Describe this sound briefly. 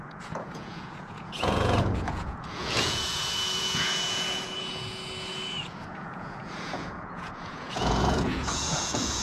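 Cordless drill-driver driving screws into steel roof flashing, in three runs.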